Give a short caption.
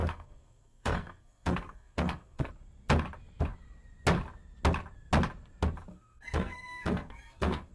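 A heavy cleaver chopping through smoked monitor lizard meat and rib bones onto a plastic cutting board.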